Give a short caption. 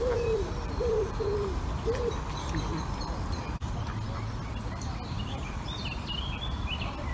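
Birds calling.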